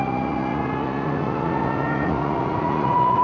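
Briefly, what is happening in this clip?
Supercharged V8 of a Geiger-tuned Corvette C6, heard from inside the cabin at speed, pulling steadily with a high supercharger whine slowly rising in pitch.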